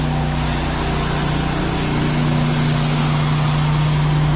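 Pressure washer running while its jet rinses a garage door: a steady engine drone under the constant hiss of the water spray.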